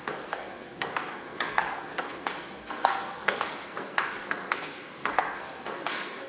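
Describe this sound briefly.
Table tennis rally.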